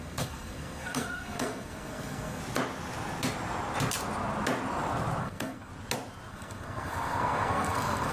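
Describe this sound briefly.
Meat cleaver chopping smoked beef on a thick round wooden chopping block.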